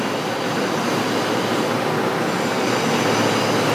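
A steady mechanical rushing noise, growing slightly louder.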